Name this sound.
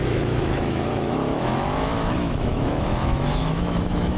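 buggy engine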